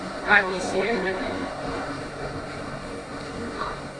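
People talking indistinctly in the background, a steady blend of voices with no single clear speaker.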